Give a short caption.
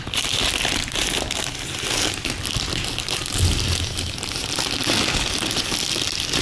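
Plastic courier mailer bag crinkling and being torn open by hand, a continuous crackly rustle with irregular sharp crackles.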